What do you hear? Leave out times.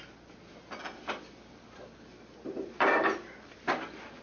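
Flat wooden boards being handled, knocked against each other and set down on a table saw top.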